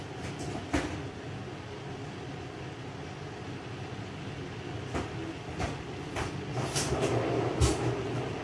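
Steady whir of a kitchen range hood fan, with a scattering of sharp knocks and clinks, the loudest about half a second in and about seven and a half seconds in.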